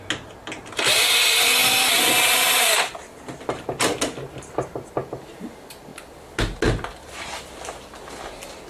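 Cordless electric screwdriver running for about two seconds, backing a screw out of the TV's power supply board. This is followed by scattered light clicks and taps from handling, with a sharper knock about six and a half seconds in.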